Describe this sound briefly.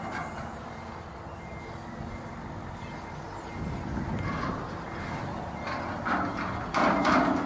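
Forklift reversing alarm beeping repeatedly over its running engine.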